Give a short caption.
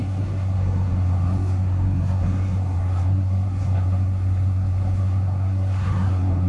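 Diesel engines of a JCB 3DX backhoe loader and a Sonalika DI 60 tractor running steadily.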